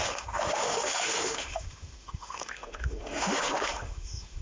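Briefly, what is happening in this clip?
Water sloshing and splashing in repeated irregular bursts as a swimmer moves at the surface close by.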